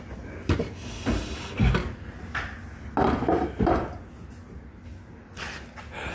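A string of knocks and clinks as metal communion ware is handled: a bread plate, a tray of small cups and its cover. The loudest clinks come about two and a half and three and a half seconds in, briefly ringing.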